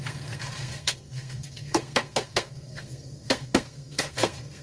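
Dry corn husks and ears of maize being handled and husked by hand: a string of about eight sharp crackles and snaps, uneven in spacing, over a steady low hum.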